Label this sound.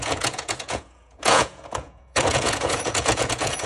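toy typewriter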